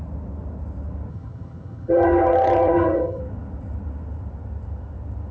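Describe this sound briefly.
BNSF diesel freight locomotive's multi-note air horn sounding five blasts.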